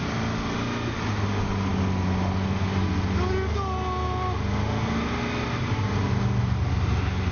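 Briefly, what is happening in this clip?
Mazda Miata's four-cylinder engine revving up and down over and over as the car struggles for grip on summer tires in snow.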